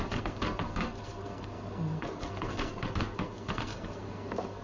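Knife sawing through the hard crust of a sourdough loaf: a rapid, irregular run of crunching and crackling strokes.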